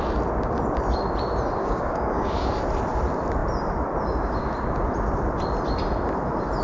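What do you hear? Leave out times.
Forest ambience: a steady low rush of background noise with faint small-bird chirps scattered throughout.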